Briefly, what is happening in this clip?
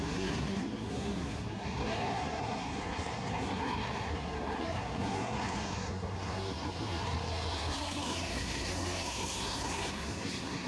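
Several pickup trucks' engines racing on a short track, revving up and down as they pass and lap, with a crowd talking.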